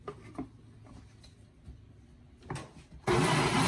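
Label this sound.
blender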